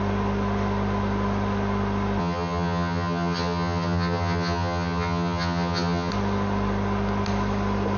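Steady electrical mains hum, and from about three and a half seconds in, a run of about ten light clicks from the Zoom H4 recorder's menu buttons as its effect patches are stepped through.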